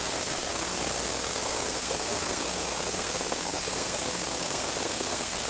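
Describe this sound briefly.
Steady, even static hiss with no change in level and no distinct mechanical or motor sound.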